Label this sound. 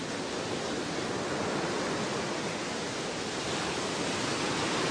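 ocean waves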